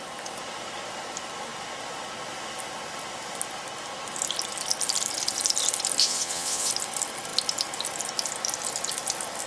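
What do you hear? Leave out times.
Hostess snack cake on a wooden skewer deep-frying in a pot of oil.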